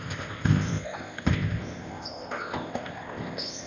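Basketball bouncing on a hardwood gym floor: two loud thuds in the first second and a half, then softer ones. Voices echo in the large hall.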